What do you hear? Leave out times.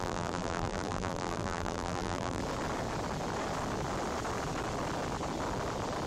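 Cessna 172 cabin noise in level flight: the piston engine and propeller droning steadily together with the rush of air past the cabin. Loud and unchanging, with no shift in power.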